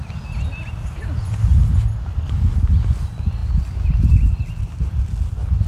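Wind buffeting the microphone outdoors: an uneven low rumble that rises and falls in gusts. Faint short bird chirps come through twice, near the start and about three and a half seconds in.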